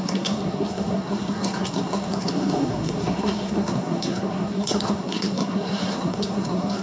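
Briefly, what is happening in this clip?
Close-up eating sounds: wet chewing, lip-smacking and fingers working rice and chicken curry on steel plates, heard as a run of small wet clicks over a steady low hum.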